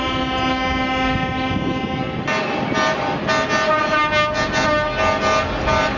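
Truck air horns sounding: one long steady blast for about three seconds, then a run of short repeated blasts, about three a second.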